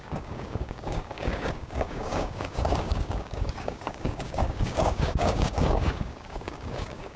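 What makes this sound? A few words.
footsteps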